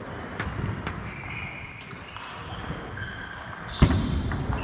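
Table tennis rally: the celluloid ball clicking sharply off the bats and table, a loud hit about four seconds in, with more ball clicks from other tables around the hall. Short high squeaks, likely shoes on the sports floor, come and go between the hits.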